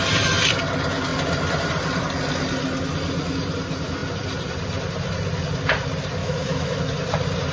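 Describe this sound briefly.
Sawmill band saw running steadily while a timber is pushed through it, a continuous machine drone.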